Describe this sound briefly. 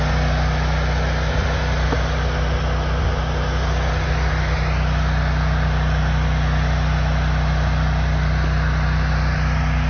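Small engine running steadily at a constant speed, most likely the portable generator powering the mains-voltage oxalic acid vaporizer.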